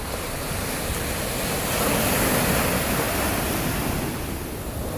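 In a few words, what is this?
ocean waves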